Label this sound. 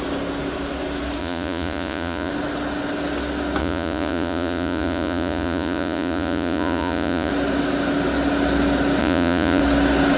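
engine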